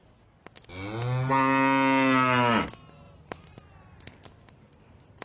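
Cow mooing: one long, steady moo about a second in that lasts about two seconds, and a second moo that starts near the end. Faint scattered clicks lie between the calls.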